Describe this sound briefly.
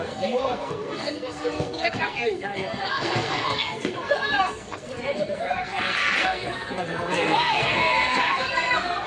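Many overlapping high voices chattering and calling out at once, with no single clear speaker.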